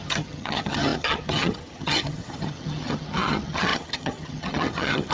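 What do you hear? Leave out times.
A knife blade cutting down through the thin aluminium wall of a Coke can, an irregular run of sharp clicks and scrapes as the metal tears.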